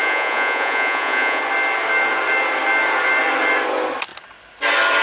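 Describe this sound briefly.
Locomotive's Nathan AirChime K5LLA five-chime air horn blowing a long chord that wavers gently in loudness.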